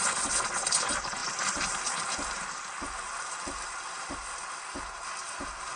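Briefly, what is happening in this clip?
CASABREWS CM5418 espresso machine's steam wand hissing as it steams and aerates milk in a stainless pitcher, stretching it into fine microfoam.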